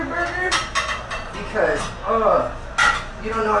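Ceramic plates clinking and clattering as they are handled and loaded into a dish rack at a commercial dish sink. Sharp knocks come through now and then, the loudest about three seconds in.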